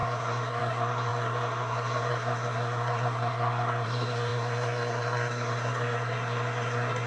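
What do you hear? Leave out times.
Metal lathe running steadily while a taper is turned on a metal bar, with a constant motor and gear hum and a few steady whining tones above it.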